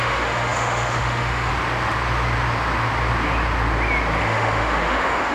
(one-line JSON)
{"title": "Litvínov, Česká republika - out of koldům", "date": "2013-05-26 14:25:00", "description": "more infos in czech:", "latitude": "50.61", "longitude": "13.64", "altitude": "383", "timezone": "Europe/Prague"}